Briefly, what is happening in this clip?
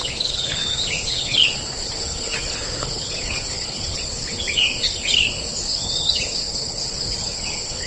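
Forest ambience: a steady, high insect drone with birds chirping over it in many short, falling chirps.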